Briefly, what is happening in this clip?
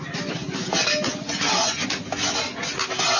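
Irregular scraping and clattering, one stroke after another with no steady rhythm, over a faint steady low hum.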